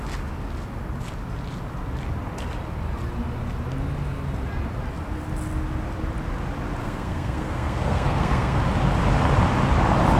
berlin wall of sound-former deathstrip, harzerstr. j.dickens 020909
Berlin, Germany